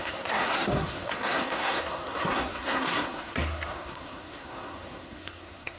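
Footsteps of a person walking, about two steps a second, ending with a heavier thud about three and a half seconds in; after that it is quiet but for a few faint ticks.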